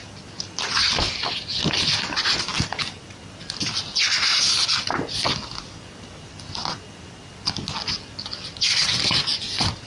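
Photobook pages being turned by hand: paper swishing and rustling in a few bursts, about half a second in, around three and a half seconds in, and again near the end, with small clicks of the pages between.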